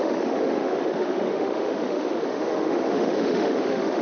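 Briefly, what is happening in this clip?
Ocean surf breaking on a sandy beach: a continuous rushing wash that swells as each wave breaks.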